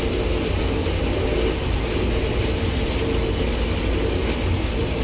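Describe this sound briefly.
Claas Lexion combine harvester running steadily under load while harvesting sunflowers, heard from inside the cab: a constant, loud, low drone of engine and threshing machinery.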